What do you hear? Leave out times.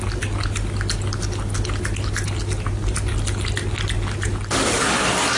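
French Bulldog puppy eating from a plastic bowl: faint, rapid chewing and lip-smacking clicks.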